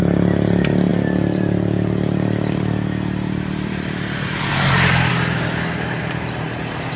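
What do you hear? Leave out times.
Engines of passing motor vehicles droning and swelling several times as they go by.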